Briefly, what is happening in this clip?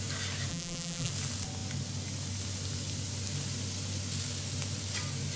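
Lobster meat and shell sizzling on a hot teppanyaki steel griddle, with scattered sharp clicks and scrapes of a metal spatula and tongs on the plate, over a steady low hum.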